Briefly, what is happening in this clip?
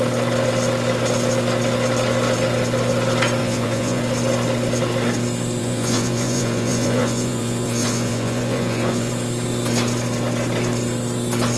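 Hydraulic forging press running: its electric motor and pump give a steady hum throughout.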